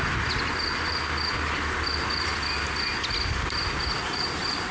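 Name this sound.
cricket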